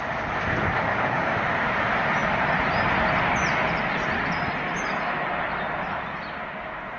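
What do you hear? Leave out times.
High Speed Train (InterCity 125) with Class 43 diesel power cars passing through at speed. It swells from a rising engine-and-rail rush to a loud pass.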